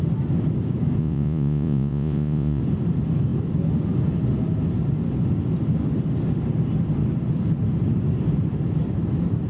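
Steady low rumble of a Boeing 777's engines and airflow, heard inside the passenger cabin on approach with the flaps extended.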